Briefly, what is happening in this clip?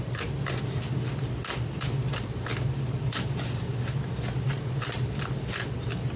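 A deck of tarot cards being shuffled by hand: a steady run of quick, irregular card clicks and snaps, over a low steady hum.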